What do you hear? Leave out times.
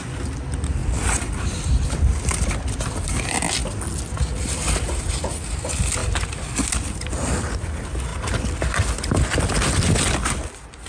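Eggplant leaves rustling and crackling as they are pushed aside and stripped from the plants, with irregular sharp clicks.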